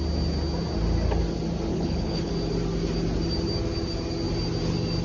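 Propane forklift's engine running steadily under a heavy load on its forks, with a steady high whine over the low hum.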